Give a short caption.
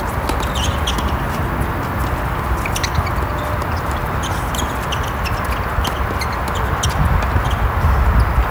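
Tennis balls struck by racquets during a doubles rally.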